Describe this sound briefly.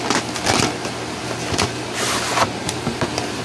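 A plastic VHS cassette and its sleeve being handled: scattered clicks and taps.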